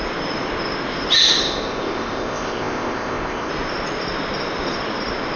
Tuban, Daren Township, 台東縣 - Follow the Aboriginal Hunters
Stream sound, Follow the Aboriginal Hunters walking along the old trail, Footsteps, goat sound